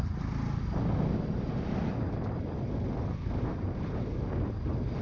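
Motorcycle engine running steadily while the bike is ridden along a rough dirt track.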